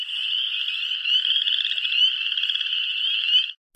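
A dense chorus of high, fast-trilling animal calls that goes on unbroken, then cuts off suddenly just before the end.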